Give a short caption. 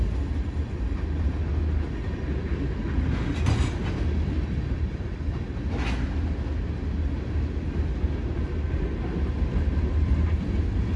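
Freight train of tank cars rolling past, a steady low rumble of steel wheels on the rails.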